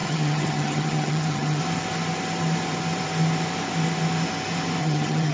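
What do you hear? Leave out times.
iRobot Roomba i7's self-emptying Clean Base suction motor running, very loud, while it empties the docked robot's bin.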